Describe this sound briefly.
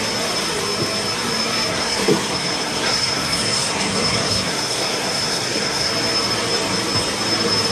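Bagless upright vacuum cleaner running steadily with a thin high motor whine.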